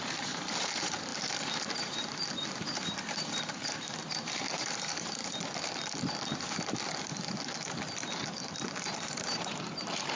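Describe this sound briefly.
Small plastic wheels of a child's three-wheeled kick scooter rolling over rough asphalt: a steady gritty rolling noise with frequent crackles and clicks.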